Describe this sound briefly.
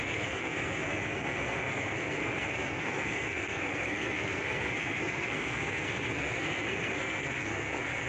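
Freight train of covered goods wagons rolling across a steel truss bridge: a steady, unbroken noise of wheels and wagons passing on the rails, with no let-up.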